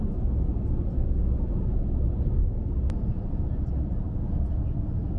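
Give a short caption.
Road and engine noise inside a vehicle moving at speed on a highway.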